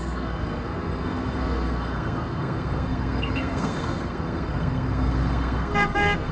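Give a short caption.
A car horn gives two short toots, the loudest sound here, over a steady low engine rumble and outdoor background noise.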